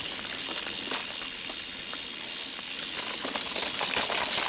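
Bicycle rolling over rough ground: a steady tyre hiss, then a busy, louder run of crunches and rattles from about three seconds in.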